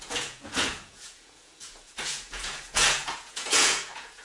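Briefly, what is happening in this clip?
Irregular knocks, bumps and short scrapes from hands-on renovation work, as panels and tools are handled and pressed against a ceiling and wall.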